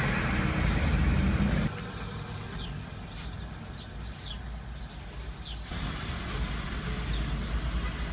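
Outdoor background noise: a steady low rumble like distant traffic that drops off sharply about two seconds in, with several short, high, falling chirps like birdsong in the middle.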